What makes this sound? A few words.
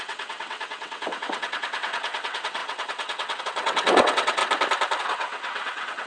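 excavator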